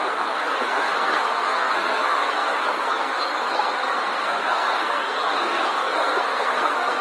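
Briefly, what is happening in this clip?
Fast-flowing river rushing in a steady, even noise.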